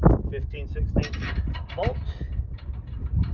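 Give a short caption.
Hammer blows on the steel receiver slide of a cattle squeeze chute's wheel kit, driving it into the hitch slot.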